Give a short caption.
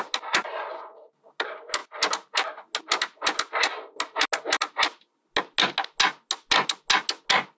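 Small magnetic balls clicking sharply as they snap together, in quick irregular runs.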